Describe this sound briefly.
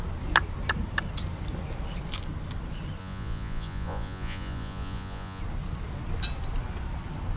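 A hot-spring-cooked egg being cracked open over a small glass bowl.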